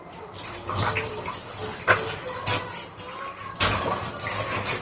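Kitchen tap running into the sink while dishes are washed, the water rising about a second in. A few sharp clinks of steel utensils come through it.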